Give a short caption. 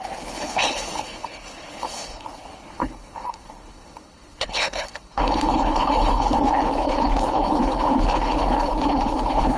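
Mountain bike riding heard from an action camera on the bike. Scattered clicks and rattles on a woodland trail give way to a steady rush of tyres rolling and wind on the microphone.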